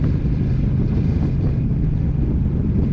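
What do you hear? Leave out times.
Steady, loud wind rush on the microphone over a Honda Rebel 1100 motorcycle cruising at an even speed, its parallel-twin engine running low and steady underneath.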